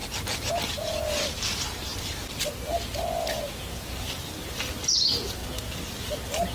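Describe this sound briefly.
Birds calling.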